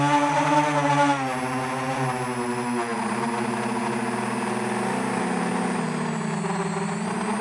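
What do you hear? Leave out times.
Motors and propellers of a 7-inch FPV quadcopter whining, heard from its onboard camera, the pitch rising and falling with the throttle.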